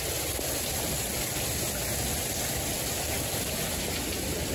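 Steady rain falling outside a screened window, with one short click about half a second in.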